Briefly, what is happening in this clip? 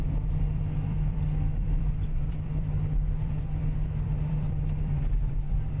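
Moving road vehicle heard from on board: a steady low engine drone over continuous road and traffic noise.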